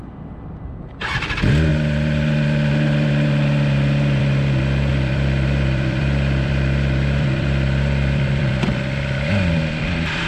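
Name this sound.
motorcycle engine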